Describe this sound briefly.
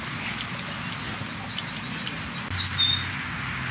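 Light scattered applause from a small golf gallery.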